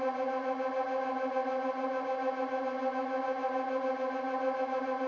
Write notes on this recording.
Sounds of a Dell 10Gbit networking switch, recorded with self made contact microphones, (Sony PCM D50, DIY contact mics)